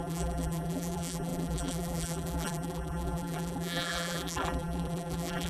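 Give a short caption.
Scattered clicks, taps and scrapes of a new transmission filter and its screws being fitted to a 44RE automatic transmission's valve body with a screwdriver.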